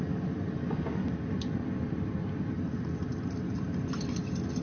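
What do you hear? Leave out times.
A steady low rumble from a running fan or motor.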